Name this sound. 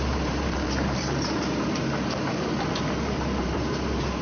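excavator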